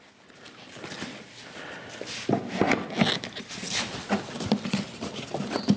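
Footsteps, then a canvas-and-leather motorcycle saddlebag being handled and clipped onto its rack mount: irregular knocks, rustles and clicks.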